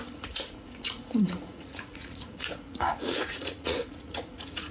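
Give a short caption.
Close-miked eating of a braised duck leg in thick sauce: wet biting, chewing, lip smacking and sucking meat off the bone, with many sharp mouth clicks.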